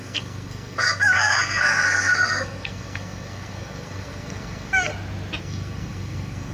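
Domestic fowl calling: one loud crow-like call lasting under two seconds, then a short falling call about two seconds later.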